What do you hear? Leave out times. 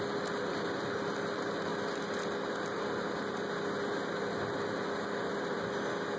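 Steady mechanical hum with a constant droning tone over an even hiss.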